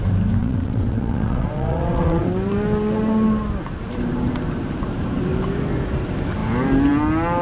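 A herd of Hereford and black Angus cattle mooing on a cattle drive, several cows calling in turn. The longest is a drawn-out moo about one and a half seconds in, and another rising moo starts near the end, over a low steady rumble.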